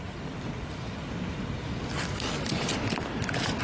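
Steady low rumble of wind on the microphone, with a few light clicks and taps in the second half, the loudest just after three seconds, as a knife cuts into a block of butter on a plastic chopping board.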